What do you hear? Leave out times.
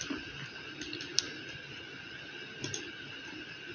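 Computer mouse clicking at an irregular pace, sometimes in quick pairs, over a faint steady hum.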